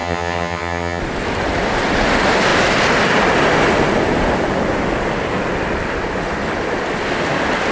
Longboat Key Beach, Longboat Key, Florida, USA - Longboat Key Beach